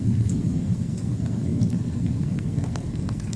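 Thunderstorm: thunder giving a continuous low rumble, with rain and scattered drops ticking close by.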